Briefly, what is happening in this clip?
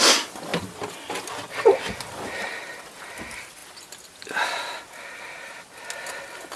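Scattered knocks and clunks on a small fishing boat's carpeted aluminium deck as a freshly landed halibut and gear are handled.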